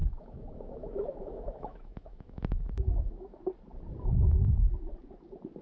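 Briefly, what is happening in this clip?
Muffled underwater sound picked up by a camera held underwater.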